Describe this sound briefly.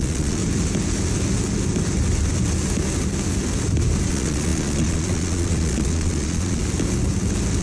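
Heavy hurricane rain on a moving car and tyres hissing on the flooded road, heard from inside the cabin.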